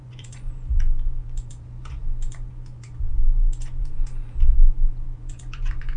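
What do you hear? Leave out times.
Scattered clicks of a computer mouse and keyboard during 3D editing, over a steady low electrical hum.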